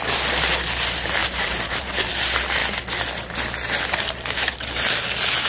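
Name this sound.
paper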